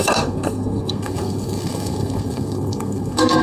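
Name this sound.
water tap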